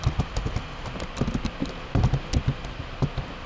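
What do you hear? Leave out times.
Typing on a computer keyboard.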